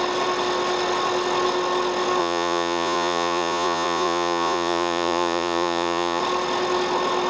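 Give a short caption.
Milling machine running with a steady whine as its 10 mm end mill takes a 1 mm-deep cut in mild steel.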